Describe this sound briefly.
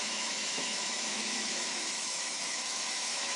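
Sawmill band saw running steadily and cutting a log lengthwise: a loud, constant machine noise with a few steady high tones over a hiss.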